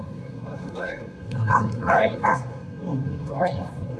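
A small poodle barking three times in quick succession, short sharp barks about half a second apart, over faint background voices.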